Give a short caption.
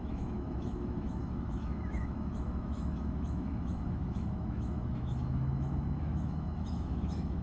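Bird calls.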